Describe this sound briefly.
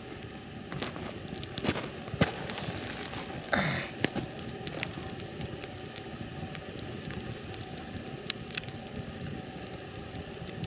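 Wood campfire burning: a steady hiss with scattered sharp crackles and pops.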